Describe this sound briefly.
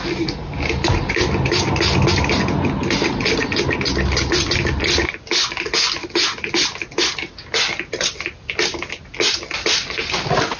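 Quick, irregular run of taps, clicks and rustles as a paintbrush and the stiff, painted pages of an art journal are handled on a tabletop.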